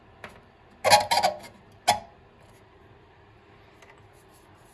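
A quick cluster of sharp plastic clicks about a second in, and one more click a moment later, as the new fill valve's refill-hose clip is handled and pressed onto the toilet tank's plastic overflow tube.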